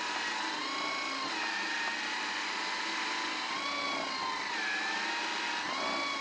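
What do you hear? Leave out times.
Bosch pillar drill running a plug cutter down into an oak offcut.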